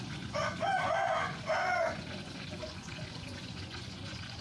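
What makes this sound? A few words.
deep frying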